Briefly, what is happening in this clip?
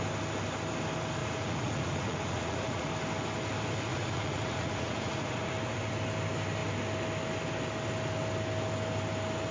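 Homemade band sawmill running steadily.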